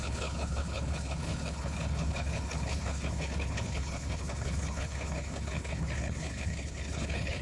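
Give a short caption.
Heavy diesel engines idling steadily, a loud low hum that barely changes, from a farm tractor and a semi truck parked at a corn harvest.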